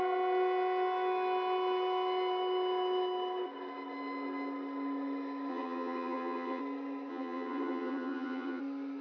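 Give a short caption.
Slow, sustained held tones from violin, soprano sax and EBow guitar, several notes overlapping in a drone-like texture.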